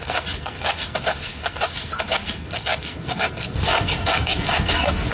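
Kitchen knife slicing lemongrass stalks into thin rounds on a cutting board: quick, crisp chopping cuts, about three or four a second, louder near the end.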